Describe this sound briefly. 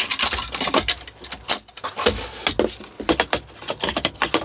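Workshop handling of a CNC router frame: irregular clatter, knocks and scraping of aluminium extrusions, plates and an MDF board.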